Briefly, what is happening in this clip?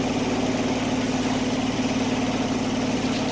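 Engine driving a circular sawmill, running steadily with no cut under way.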